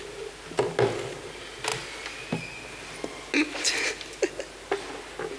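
Scattered clicks and knocks of equipment being handled at the lectern, the loudest about a second in and several more in a cluster a little past halfway.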